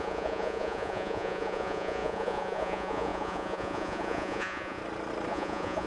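An engine running steadily at a constant idle, with one short knock about four and a half seconds in.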